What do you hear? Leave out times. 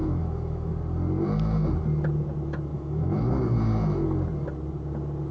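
Car engine idling steadily.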